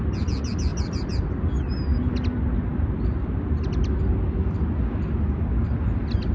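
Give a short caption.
Caged contest songbirds, among them a linnet hybrid, singing in short bursts of fast twittering trills.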